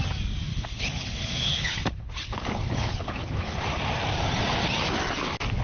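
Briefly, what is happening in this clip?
Arrma Talion 6S RC truck being driven hard: its brushless electric motor whines up and down with the throttle over the noise of its tyres churning hard-packed dirt and gravel.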